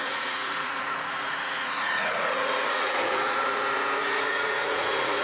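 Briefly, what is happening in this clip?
Nitro-engined Align T-Rex 700 RC helicopter in aerobatic flight: a steady engine-and-rotor whine whose pitch wavers and glides a little.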